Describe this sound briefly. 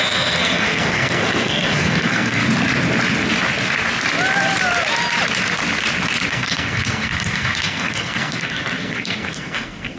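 Audience applauding, with a few voices in the crowd.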